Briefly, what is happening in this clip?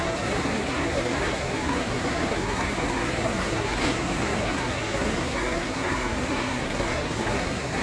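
Solis 6024 tractor's diesel engine running steadily while its front loader lifts, dumps and backs away.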